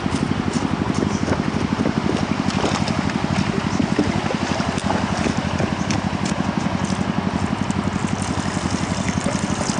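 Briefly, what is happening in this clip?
Water poured from a plastic bucket into a small petrol water pump to prime it, splashing and gushing.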